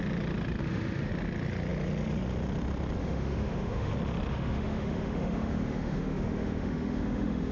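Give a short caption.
Tillotson 225RS single-cylinder kart engine racing, heard on board under a steady rush of noise. Its revs rise and fall through the corners.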